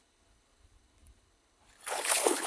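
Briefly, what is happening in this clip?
Shallow water splashing and sloshing as hands work inside bamboo polo fish traps standing in the water.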